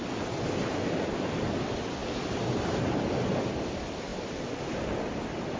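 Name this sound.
ocean waves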